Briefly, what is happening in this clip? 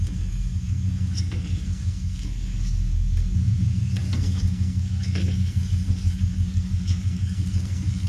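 Truck engine running at low revs with a steady, pulsing low rumble during a slow tow of one vehicle by another.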